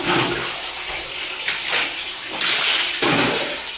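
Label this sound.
water splashing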